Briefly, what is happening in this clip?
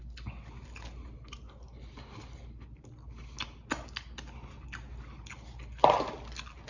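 Close-miked chewing of crispy tater tots: soft crunching and mouth noises.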